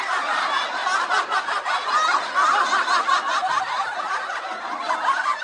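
Canned crowd laughter: many people chuckling and laughing together in a dense wash, cutting off suddenly near the end.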